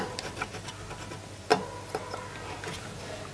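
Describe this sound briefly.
A few sparse, light clicks and taps from handling on a workbench.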